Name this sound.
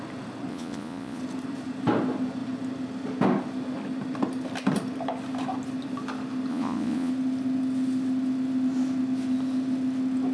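food handling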